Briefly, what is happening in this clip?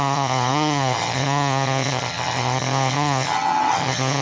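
Solo by AL-KO 652 petrol chainsaw running under load as it cuts through a thick log, its engine note wavering as the chain bites.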